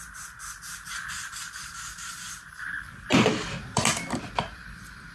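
Three sharp knocks or clatters, about three and a half, four and four and a half seconds in, the first the loudest, over a faint steady hiss.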